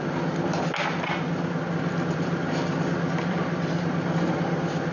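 Two sharp clicks about a second in, a quarter-second apart, as a 3D-printer push rod and its plastic Traxxas rod end are handled, with a few fainter ticks later over a steady low hum.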